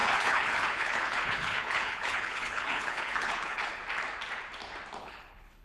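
Audience applauding, the clapping strong at first and dying away near the end.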